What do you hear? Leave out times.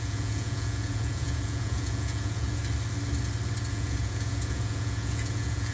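Vibratory bowl feeder running steadily: a constant low electromagnetic hum with the continuous rattle of small plastic Rubik's Cube parts jostling in the stainless steel bowl and up its spiral track.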